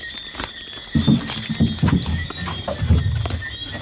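A few irregular dull knocks and bumps as a plywood board is handled and pushed into a vehicle's rubber-sealed window frame, over steady chirring of crickets.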